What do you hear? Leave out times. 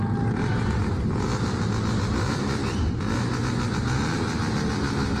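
Motorcycle engine revved hard through a very loud exhaust pipe, with rapid crackling pops from the exhaust.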